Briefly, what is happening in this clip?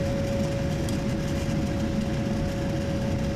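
Boeing 787-9 jet engine and airflow heard from a window seat in the cabin: a steady rumble with a constant high tone over it, held unchanged while the airliner descends toward landing.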